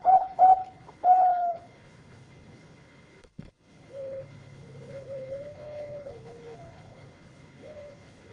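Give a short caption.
Zebra dove of the Thai 'Bangkok' perkutut type cooing.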